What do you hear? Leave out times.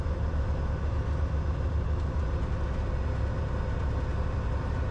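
Semi truck running at a steady engine speed: a loud, even low rumble with a constant engine drone that does not rise or fall.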